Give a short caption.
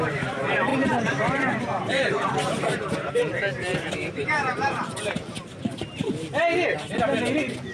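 Men's voices on a kabaddi court: players and spectators calling out in short, repeated shouts during a raid.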